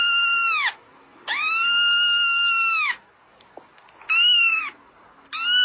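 A kitten meowing insistently: four long, high-pitched cries with short gaps between them, the first two dropping in pitch as they end.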